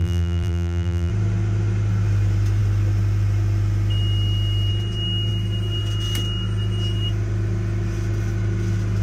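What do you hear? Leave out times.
John Deere 310SG backhoe's four-cylinder diesel engine running steadily, heard from inside the cab as the backhoe is worked, with its level sagging briefly a couple of times.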